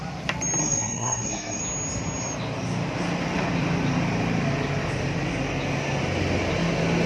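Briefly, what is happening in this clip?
Acetylene torch burning with a steady hiss, its flame lit for brazing.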